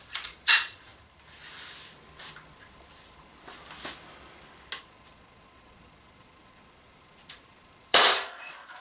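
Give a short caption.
Small metallic clicks and clinks from handling and loading an Umarex Walther PPQ M2 ball pistol.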